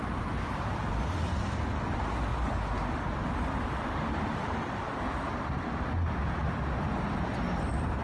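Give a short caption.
Steady city street traffic: cars driving past on a busy road, their engine and tyre noise rising and falling.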